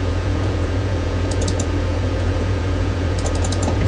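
Computer keyboard and mouse clicks: a few quick clicks about one and a half seconds in, then a quick run of about six more near the end, over a steady low hum.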